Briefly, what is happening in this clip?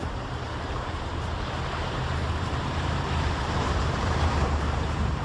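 Steady engine hum and road noise inside a moving car.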